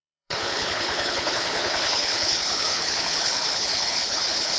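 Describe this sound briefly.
Turbine helicopter running on the ground with a steady high hiss.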